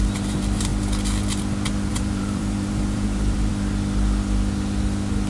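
Crackling and popping from the electrode water heater and its cable burning and failing on DC in salt water, dying out about one and a half seconds in as the flames go out. A steady low hum runs underneath.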